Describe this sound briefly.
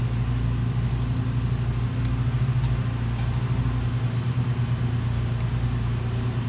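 A steady low hum.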